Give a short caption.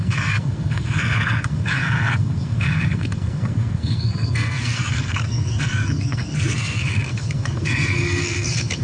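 Felt-tip marker scratching across paper in short strokes with brief pauses between them, over a steady low hum.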